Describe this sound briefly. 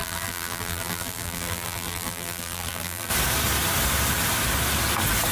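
Duck pieces stir-frying in a pan: a steady sizzle, with scattered scrapes and knocks as the meat is stirred and turned.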